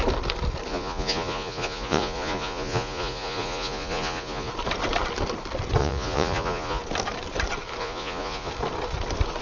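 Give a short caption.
Bicycle tyres rolling over a gravel track: a continuous crackle of small stones and clicks, with low rumbles every so often.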